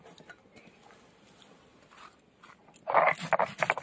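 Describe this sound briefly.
A heavy grinding stone knocking and scraping on a flat stone slab (shil-nora), crushing dried red chillies, green chillies and cumin.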